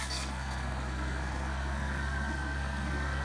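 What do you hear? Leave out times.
Cat D8R crawler dozer's diesel engine running under load, with its steel tracks grinding and clanking through rocky soil.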